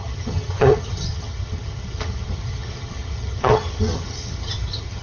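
Steel-tip darts thudding into a Winmau Blade 6 bristle dartboard: two short impacts about three seconds apart, over a faint steady hum.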